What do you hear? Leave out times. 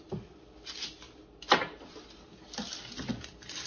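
Parchment paper crinkling and rustling in bursts as hands work bread dough on it, with a few light knocks in between.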